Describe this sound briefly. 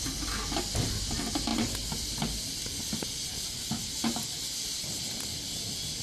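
Outdoor wood cooking fire and steaming pot: a steady hiss with scattered crackles and clicks.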